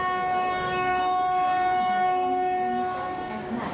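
Horn of an approaching metre-gauge train's locomotive: one long blast at a steady pitch that starts suddenly and cuts off near the end.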